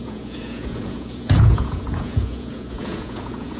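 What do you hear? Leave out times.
Full plastic water bottles and a bowl being set down one at a time on a kitchen countertop.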